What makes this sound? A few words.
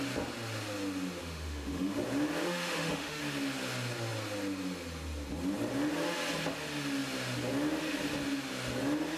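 car exhaust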